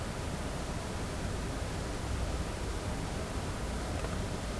Ambience Room
Athmo, Room